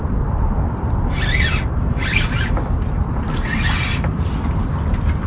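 Fishing reel zipping in three short bursts of about half a second each while a hooked fish is fought, over a steady low rumble.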